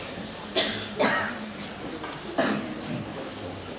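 Audience members coughing, a few short coughs about a second apart and again near three seconds, over the low murmur of a quiet hall.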